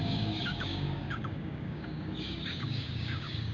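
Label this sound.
bird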